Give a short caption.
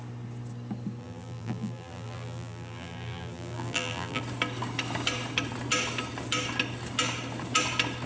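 Carriage of a Monarch engine lathe cranked by hand along the bed with the taper attachment engaged.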